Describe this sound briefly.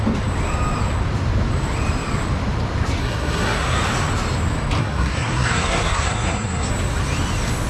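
Car body-shop assembly line: a steady machine rumble.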